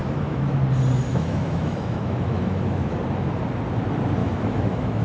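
SEPTA Silverliner IV electric multiple-unit train rolling away on the rails, a steady rumble of wheels on track. A faint high squeal from the wheels comes and goes in the first couple of seconds.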